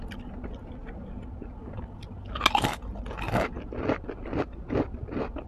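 Close-miked mouth sounds of someone eating spicy instant noodles and sausage. There is a short loud burst of mouth noise about two seconds in, then steady wet chewing at about two chews a second.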